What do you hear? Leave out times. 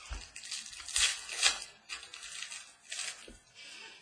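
Trading cards being handled on a wooden table: irregular rustling and sliding of cards, with a few sharp taps as they are set down.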